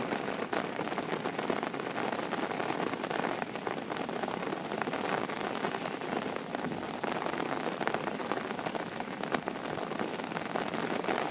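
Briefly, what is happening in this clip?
Heavy rain pouring steadily onto waterlogged ground and foliage: a dense, even hiss of drops that does not let up.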